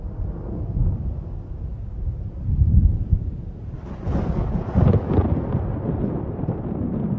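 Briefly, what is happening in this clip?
Thunder: low rolling rumbles.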